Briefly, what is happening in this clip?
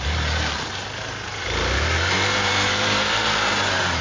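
Hero Xpulse 200 dual-sport motorcycle's single-cylinder engine revving in short bursts.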